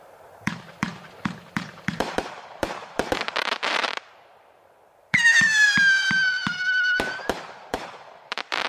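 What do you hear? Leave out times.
World Class 'Say What?' fireworks cake firing in repeating volleys: clusters of sharp launch and burst bangs alternating with shrill whistles.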